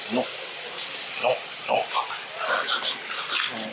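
A steady, high-pitched insect drone, with a handful of short, faint squeaks and clicks scattered through it.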